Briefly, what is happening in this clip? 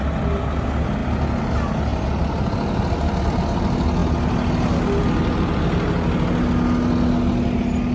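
Diesel engines of fire trucks idling, a steady drone.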